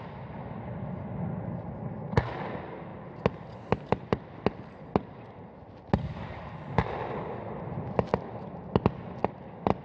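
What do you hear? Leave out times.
Aerial firework shells bursting one after another: sharp bangs, sometimes single and sometimes in rapid clusters, over a continuous rumbling wash of the display.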